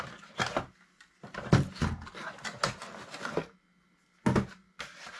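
A cardboard box, its packing insert and a plastic fan unit being handled as the kit is unpacked: irregular scrapes, rustles and knocks, with a brief pause about three and a half seconds in.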